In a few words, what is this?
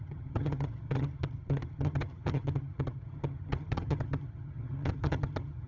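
fireworks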